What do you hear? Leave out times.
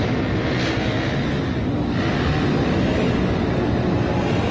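Sport motorcycle engines held at high revs, with tyre smoke rising from one bike as from a burnout. The sound is a loud, unbroken din that echoes under a low roof.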